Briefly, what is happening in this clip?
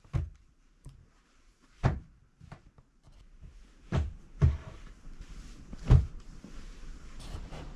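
About six soft knocks and thumps with light rustling between them, as hands handle folded pyjamas, towels and a bag on a small wooden shelf.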